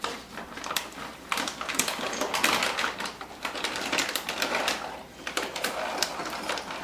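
A plastic bag of chocolate chips crinkling and rustling as a hand digs around inside it, a dense, irregular run of small crackles.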